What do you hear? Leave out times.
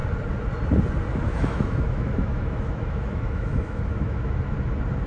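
Car driving on a paved road, heard from inside the cabin: steady low engine and tyre rumble with road noise.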